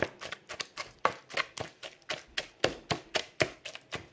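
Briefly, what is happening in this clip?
Small wooden pestle pounding boiled garden eggs and hot pepper in a plastic bowl, mashing them.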